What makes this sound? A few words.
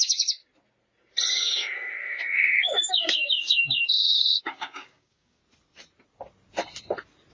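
canary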